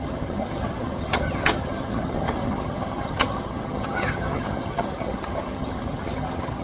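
Steady high-pitched insect trill that stops near the end, over faint outdoor background, with a few sharp clicks as bamboo poles are lashed together with bamboo strips.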